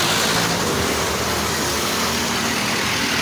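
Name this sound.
vehicle engine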